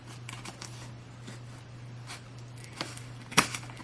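Scissors snipping into a package's plastic wrapping and tape in a few sharp clicks, the loudest about three and a half seconds in, over a steady low hum.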